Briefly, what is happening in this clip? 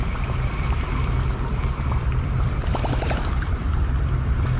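Small kayak moving slowly on a calm creek: a steady low rumble of water and wind at the microphone.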